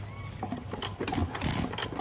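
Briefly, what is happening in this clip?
1926 International Harvester M Type 3 HP single-cylinder hit-and-miss stationary engine starting up.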